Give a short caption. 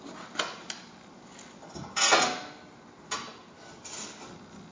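Scattered metal clicks, taps and clanks of bolts, washers and nuts being fitted by hand through the steel foot platform and ladder of a ladder tree stand.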